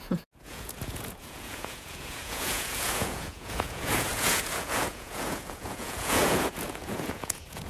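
Close rustling and rubbing right against the microphone, cat fur and clothing brushing the phone. It swells and fades unevenly, after a brief dropout about half a second in.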